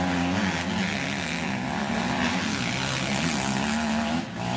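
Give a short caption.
Motocross bike engines racing on a dirt track, revving up and dropping back repeatedly as they run through the gears.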